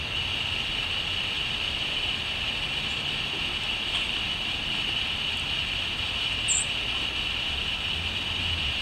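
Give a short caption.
Steady outdoor background of low rumble and a constant high hiss.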